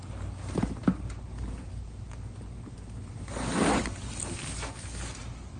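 A fabric grow bag full of potting soil is tipped over into a plastic wheelbarrow. There are two light knocks about a second in, then a rustling rush near the middle as the soil and mulch slide out.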